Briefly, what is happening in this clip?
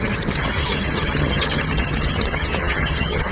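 Stick-welding arc from a flux-coated electrode burning in a deep, narrow groove weld.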